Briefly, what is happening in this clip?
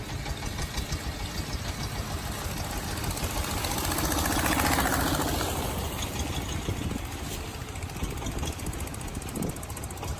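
A motor engine running steadily, loud and even.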